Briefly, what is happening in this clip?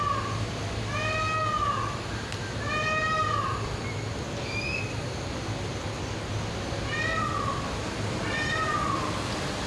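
Peacock calling, a series of loud wailing 'may-awe' calls, each note rising and falling in pitch.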